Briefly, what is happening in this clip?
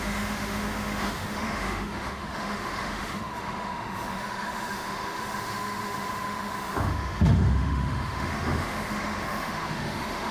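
Volvo BM L150 wheel loader's diesel engine running under hydraulic load as the bucket is raised and lowered.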